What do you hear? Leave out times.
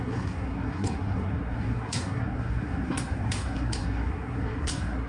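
Close-miked eating sounds: chewing and wet mouth clicks as food is eaten by hand.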